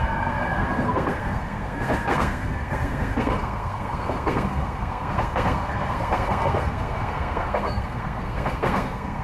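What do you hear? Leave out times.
Running noise inside a JR East E233 series 5000 motor car (MoHa E232-5603) under way.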